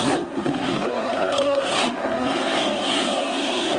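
Classic race-car engines at a hillclimb start line: a classic Porsche 911's air-cooled flat-six accelerating hard away from the line, with a sports-racing prototype's engine running close by. The engine pitch climbs about a second in, with a short break near two seconds like a gear change.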